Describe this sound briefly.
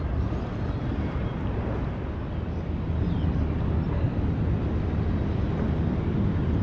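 Steady low drone of a boat engine, with a constant hum under a haze of wind and water noise.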